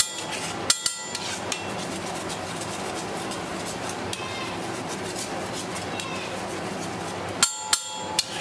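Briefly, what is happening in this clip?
A long metal spatula-knife clacking and scraping on a flat iron griddle as egg mixture is spread.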